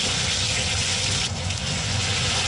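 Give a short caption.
Green beans frying in hot oil in a stainless steel wok.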